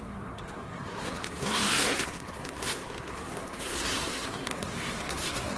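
Rustling and crackling in dry forest-floor leaves and twigs, loudest in a brief rustle about one and a half seconds in, with a sharp click about a second later, over a steady hum of distant road traffic.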